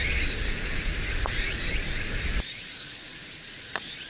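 A putter strikes a golf ball with one sharp click about one and a half seconds in, and a fainter click comes just before the end. Birds chirp faintly in the background, under a low wind rumble on the microphone that cuts off abruptly after about two and a half seconds.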